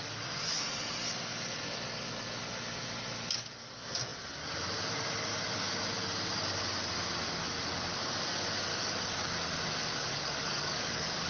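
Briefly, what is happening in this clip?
Tractor diesel engines running steadily under load as a line of tractors pulls a bogged-down Massey Ferguson 8450 out of the mud.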